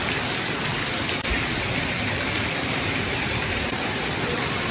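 Heavy rain falling steadily onto a corrugated metal shed roof, with water pouring off the eaves and gushing from the roof spouts.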